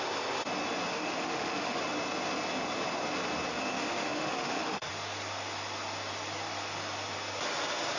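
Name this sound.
vacuum cleaner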